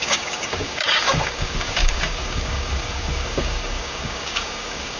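Handling noises: a glass set down on a wooden desk, rustling and a few light knocks as a person gets up and moves away with a bowl. The loudest is a sharper knock about two seconds in, followed by low thuds for a couple of seconds.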